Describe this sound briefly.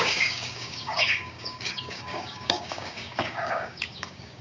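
Two puppies eating rice off a ceramic plate: wet chewing and smacking, with many short, quick chirp-like sounds that fall in pitch.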